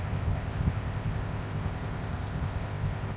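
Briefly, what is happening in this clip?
A motorcycle riding in slow, congested city traffic.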